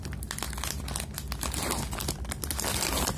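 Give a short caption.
Foil inner wrapper and outer sleeve of a Dairy Milk Silk chocolate bar being unwrapped by hand, crinkling and tearing in quick sharp crackles.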